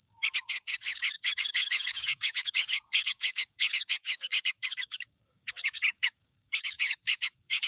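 Yellow-vented bulbul fledglings begging for food while being hand-fed: rapid runs of short, high chirps, with brief pauses about five and six and a half seconds in.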